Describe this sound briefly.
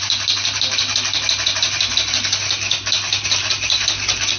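Ice rattling fast and hard inside a metal cocktail shaker as it is shaken with a splash of dry vermouth, to chill and frost the shaker.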